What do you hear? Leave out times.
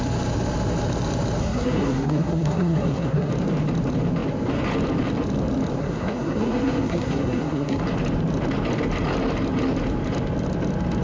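Ultralight aircraft's engine and propeller running steadily through a takeoff on a snow-covered strip.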